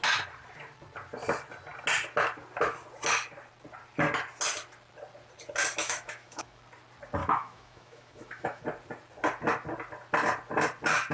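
Irregular hard clicks and knocks of a lamp holder being handled, pressed and fastened onto a plastic electrical junction box.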